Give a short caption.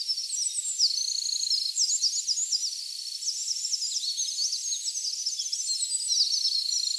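Eurasian wren singing: long, loud songs of rapid high trills and twittering notes, one after another with short pauses between.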